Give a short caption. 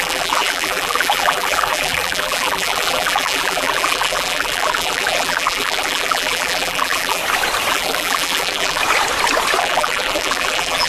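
Stream water flowing and trickling steadily.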